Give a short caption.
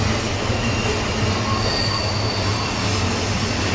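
Train rolling by: a steady, loud rumble of wheels on rails.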